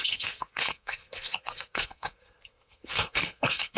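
A deck of tarot cards being shuffled by hand: a run of quick papery flicks and slaps for about two seconds, a short pause, then another burst near the end.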